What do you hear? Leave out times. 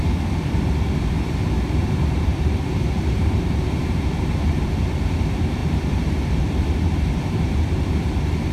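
Cab interior noise of a Volvo FH 500 truck cruising at steady motorway speed: a low, even drone of its 13-litre six-cylinder diesel blended with tyre and road noise, unchanging throughout.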